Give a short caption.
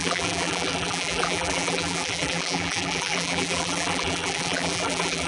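Epson L8050 six-colour ink tank printer printing a photo.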